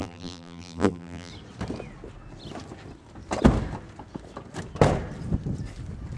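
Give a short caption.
Car doors being opened and shut: four sharp thunks.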